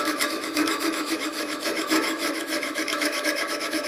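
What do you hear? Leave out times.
Round file rasping back and forth through the eye of a steel cross pein hammer head clamped in a vise, in steady, continuous strokes with a steady ringing tone underneath.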